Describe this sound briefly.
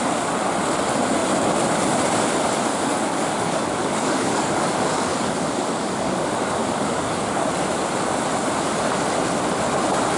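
Sea waves washing over a low rocky shore.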